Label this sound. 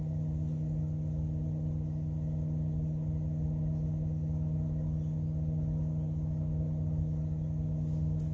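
pottery wheel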